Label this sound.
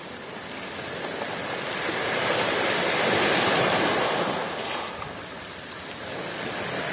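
sea waves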